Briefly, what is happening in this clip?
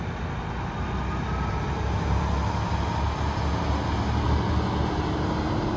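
Diesel tractor-trailer engines.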